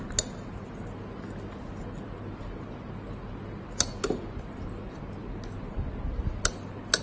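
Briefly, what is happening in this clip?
Metal utensil knocking and scraping against a ribbed drinking glass while stirring pieces of cassava-based bioplastic dissolving in water.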